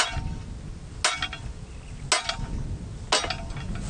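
A hammer striking a steel target stand four times, about a second apart. Each blow is a sharp metallic clank with a short ring after it.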